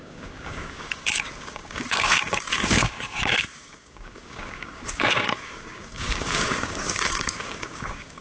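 Pine branches and dry grass brushing and crackling against clothing and the camera as someone pushes through a dense young pine thicket, in a string of loud rustling bursts.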